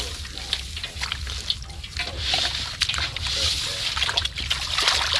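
Muddy water sloshing and splashing as hands work through it, with many small wet clicks and spatters over a steady low rumble.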